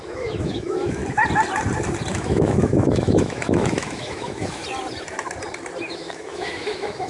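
Feral pigeons at a fountain, their wings flapping as they take off and land, with the loudest flurry of flapping about three seconds in.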